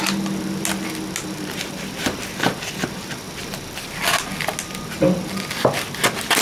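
Knife blade cutting through a baked puff-pastry pahlava in a parchment-lined pan: a series of short crisp scrapes and clicks as the blade goes through the crust to the bottom, the loudest near the end.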